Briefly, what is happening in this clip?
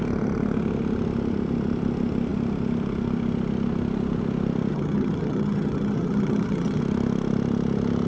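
Motorcycle engine running at a steady, even pitch while cruising, heard from a camera mounted on the bike, with road and wind noise over it.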